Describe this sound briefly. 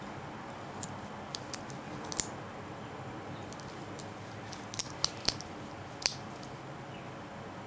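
Stainless steel watch bracelet links and clasp clicking and clinking as the watch is handled, scattered sharp clicks, some in quick clusters, over a steady low hiss.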